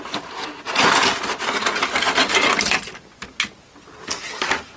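A cardboard model-train box and its packaging rustle and crackle for about two seconds as an HO scale plastic boxcar is slid out. Then come a few separate sharp clicks as the small plastic parts are set down on a cutting mat.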